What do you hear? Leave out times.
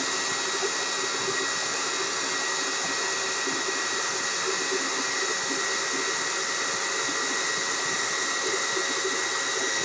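Hair dryer blowing steadily, a rush of air with a thin high whine running through it.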